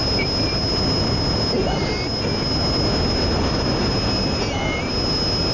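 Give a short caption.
Triton MOF001 router running in a router table, a steady high whine, as a bearing-guided bit cuts a hardwood table leg against a template. The pitch dips briefly a few times as the bit bites into the wood.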